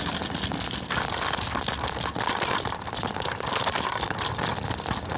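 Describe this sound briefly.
Riding a scooter along a concrete sidewalk: noise rushing over the phone's microphone, with a constant irregular rattle and clicking from the scooter and its wheels on the pavement.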